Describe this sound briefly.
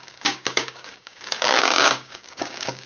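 Clear plastic packaging bag crinkling and rustling as it is handled, with a cardboard sleeve scraping against it, in irregular bursts and short pauses.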